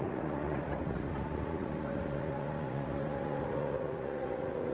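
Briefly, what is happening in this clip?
Running sound inside a JR 201-series electric train's motor car: the traction motor and WN-drive gear whine falls steadily in pitch as the train slows for a station stop. Underneath is a rumble of wheels on rail, with a few rail-joint clacks.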